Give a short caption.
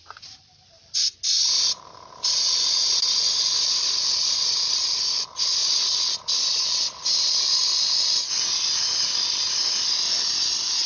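Airbrush spraying white paint.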